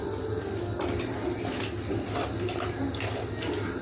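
Soft wet squelching and a few light clicks of a hand mixing raw chicken pieces with ginger-garlic paste in a bowl. A steady high-pitched trill of crickets runs underneath.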